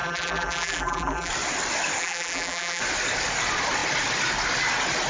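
Heavy rain pouring down in a steady, loud hiss, falling on a corrugated metal roof overhead.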